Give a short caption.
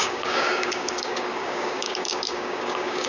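Irregular small metallic clicks and ticks of steel tweezers working inside the brass control sleeve of a Sargent Signature LFIC core, picking out its pins.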